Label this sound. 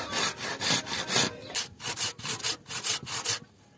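hand saw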